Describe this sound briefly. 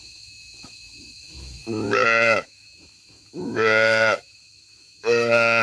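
Nelore cattle bawling repeatedly and loudly.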